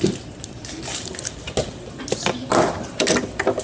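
Small plastic toy pieces clicking and knocking as they are handled, a few sharp clicks with the loudest a little under three seconds in.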